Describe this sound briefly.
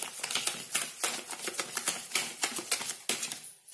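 Spoon stirring mashed banana and sugar in a bowl: fast, continuous clicking and scraping against the bowl's sides.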